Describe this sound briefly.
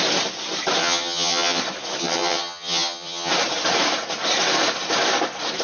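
Hands rummaging through a pile of loose Lego pieces.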